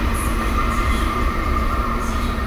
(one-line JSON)
{"title": "Fuxinggang Station, Beitou District, Taipei City - MRT trains arrive", "date": "2012-11-08 10:53:00", "latitude": "25.14", "longitude": "121.49", "altitude": "10", "timezone": "Asia/Taipei"}